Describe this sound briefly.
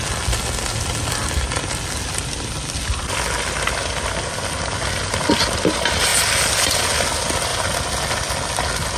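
Pieces of green-marinated chicken deep-frying in hot coconut oil, sizzling steadily while they are half cooked. A few short sharp clinks are heard as a wire-mesh skimmer scoops the pieces out of the pot.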